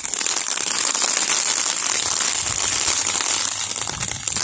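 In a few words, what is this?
rustling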